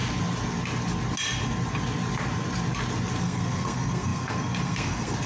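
Wooden spatula stirring sautéed bottle gourd (opo) in a metal pot, with scattered light knocks and scrapes of the spatula against the pot and a sharper knock about one and a half seconds in, over a steady low hum.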